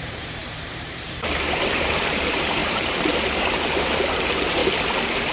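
Small rocky creek running and splashing over stones: a faint steady rush that jumps suddenly louder about a second in and stays loud.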